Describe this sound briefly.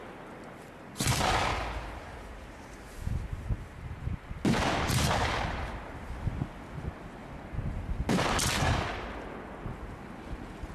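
Aerial firework shells bursting overhead.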